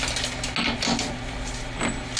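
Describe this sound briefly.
Metal lathe running.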